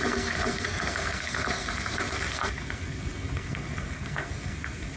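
Thin-sliced shallots frying in hot oil, a dense sizzle and crackle of small pops. Almost three seconds in it drops suddenly to quieter, sparser pops.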